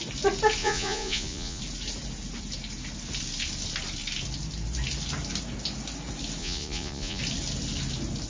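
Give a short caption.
Backyard shower running: a steady stream of water pouring from an overhead pipe and splashing on a person's body and the ground below.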